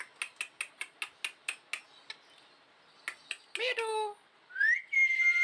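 A caged green Psittacula parakeet calling: a short call at the start, a run of quick clicks for about two seconds, another short call about three and a half seconds in, then one long, steady two-toned whistle near the end.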